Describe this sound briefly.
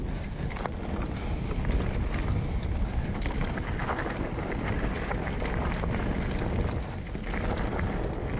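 Mountain bike rolling fast along a dirt trail: wind rushing over the microphone and tyres running over packed dirt and leaves, with a constant patter of small clicks and rattles from the bike over bumps.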